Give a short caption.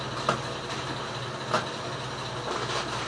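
A steady low appliance hum, with a few soft scrapes and knocks of an ice cream scoop digging into a tub and against a stainless steel milkshake cup.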